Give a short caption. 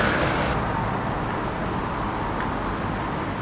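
Street traffic running steadily.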